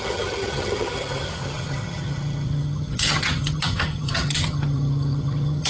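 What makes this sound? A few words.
electric motor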